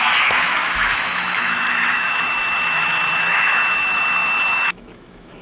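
Television static: an even hiss with a thin, steady high whine running through it and a few faint clicks. It cuts off suddenly near the end, leaving only a faint low background noise.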